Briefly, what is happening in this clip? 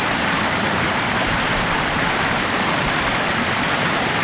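Shallow creek running over stones, a steady rushing of water.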